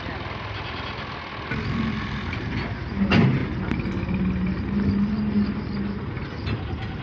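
An engine running with a steady low hum over outdoor noise, and one sharp knock about three seconds in.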